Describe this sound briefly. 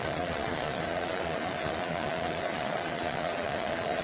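Muddy flash-flood water rushing down a stone stairway and along a flooded street as a steady, unbroken torrent.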